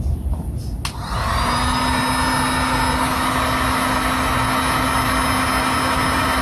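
Heat gun switched on with a click about a second in, then its fan running steadily with a high whine and hiss as it blows hot air onto the plastic.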